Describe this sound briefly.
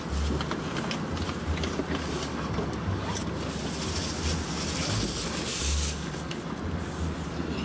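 Low, uneven rumble in a car cabin with a rear door open, with rustling and scattered light clicks and knocks as a child is strapped into a car seat.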